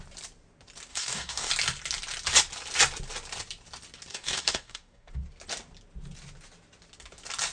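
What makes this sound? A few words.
card pack wrapper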